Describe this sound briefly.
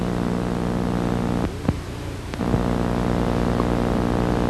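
Steady low electrical buzz of mains hum on the recording.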